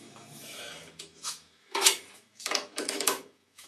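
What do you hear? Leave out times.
Metal lathe tooling being handled and set up.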